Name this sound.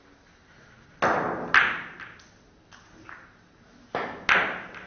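billiard balls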